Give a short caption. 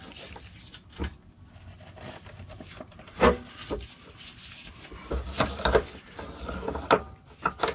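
Scattered rubbing, creaks and short knocks as a gloved hand turns a rubber SumoSprings suspension spring, threading it by hand onto its bolt in the van's frame.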